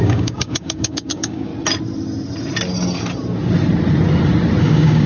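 A quick run of about eight light metallic clicks, then two single sharper clicks, as steel hydraulic jack parts are handled, over a steady low rumble of road traffic.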